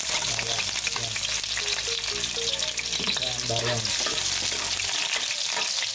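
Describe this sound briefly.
Garlic sizzling in hot cooking oil in a pan, stirred now and then with small scraping ticks.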